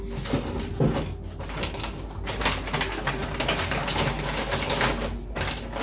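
Plastic-wrapped frozen food packs rustling and knocking as they are pushed into a packed fridge freezer, with one sharper knock about half a second in. A low cooing call from a bird is heard briefly near the start.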